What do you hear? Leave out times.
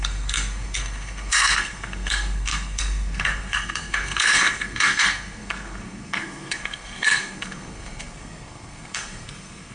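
3D-printed plastic toy parts clicking, scraping and rattling as they are handled and pressed together by hand.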